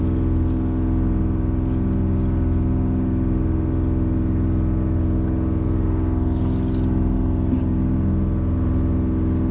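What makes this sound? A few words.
boat engine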